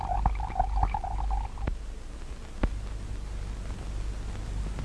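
Liquid glugging out of a glass decanter into a small glass, stopping after about a second and a half. Then only the steady hum and hiss of an old film soundtrack, with a couple of sharp clicks.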